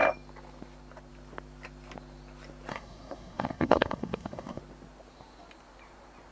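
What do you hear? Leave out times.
Rummaging through a drawer.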